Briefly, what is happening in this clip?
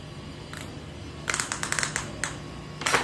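Small hard plastic clicks from a Makita DF311 cordless drill being handled.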